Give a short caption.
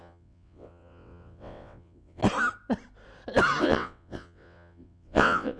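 A man ill with palytoxin poisoning symptoms breathing heavily.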